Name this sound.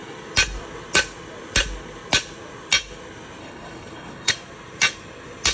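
hammer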